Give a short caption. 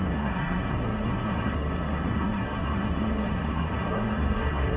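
Jet airliner cabin noise in flight: the engines and airflow make a steady rush, with a strong low hum and several steady tones above it.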